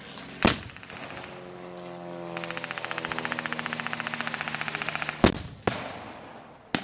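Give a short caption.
Blank gunfire and pyrotechnic bangs.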